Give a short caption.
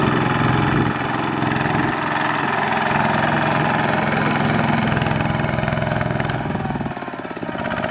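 Single-cylinder diesel engine of a Kubota RT140 walking tractor (power tiller) running steadily under load as it hauls a rice-laden trailer through mud.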